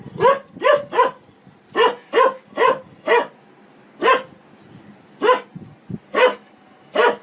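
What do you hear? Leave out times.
A dog barking repeatedly, about twenty short, sharp barks at a similar pitch. The barks come singly and in quick runs of two or three.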